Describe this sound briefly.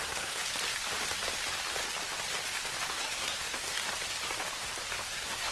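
Steady heavy rain drumming on a tent's fabric: a dense, even patter of drops.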